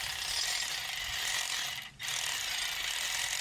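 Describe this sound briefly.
Milwaukee cordless ratchet running in three short bursts, snugging the exhaust header nuts on a Yamaha MT-07's cylinder head.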